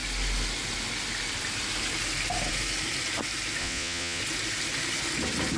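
A wet paste of ground onion, tomato, ginger and garlic sizzling steadily in hot oil and ghee in a wok as a spatula stirs it, with a single light tap about halfway through.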